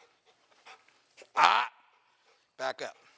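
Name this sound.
dog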